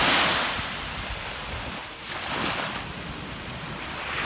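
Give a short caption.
Small sea waves breaking on a sandy beach.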